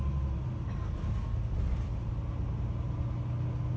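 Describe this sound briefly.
Volvo B9TL double-decker bus's diesel engine and drivetrain heard from inside the moving bus.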